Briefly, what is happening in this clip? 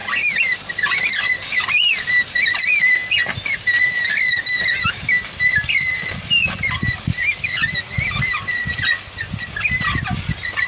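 Two draft horses pulling a plough in a tandem hitch across a field: irregular low thuds from hooves and the plough under steady high chirping of small birds.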